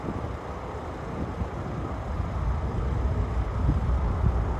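Jet noise from a twin-engine Boeing 787-8 airliner on final approach, a steady rushing rumble that grows slowly louder as it nears. Wind gusts buffet the microphone.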